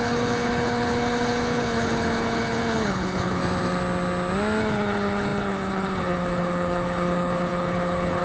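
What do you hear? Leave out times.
Electric motor and propeller of a PopWing foam flying wing, heard from its onboard camera in flight: a steady buzzing hum with a light rush of air.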